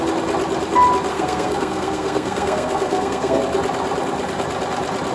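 Brother LS-2125 electric sewing machine running at a steady speed, the needle stitching rapidly through fabric, until it cuts off suddenly at the very end. The machine has just been repaired and is being test-sewn.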